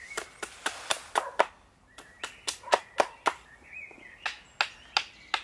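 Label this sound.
hammer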